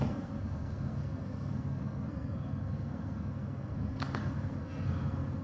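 A steady low machine hum, with two quick clicks about four seconds in.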